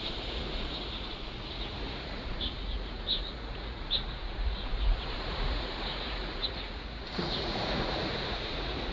橋仔村, Beigan Township - Small beach
Small beach, Sound of the waves, Small fishing village